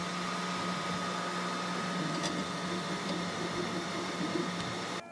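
FlashForge Adventurer 3 3D printer running mid-print: a steady fan hum with the stepper motors whining in short, shifting tones as the print head moves. The sound cuts off abruptly near the end to a quieter, steady hum.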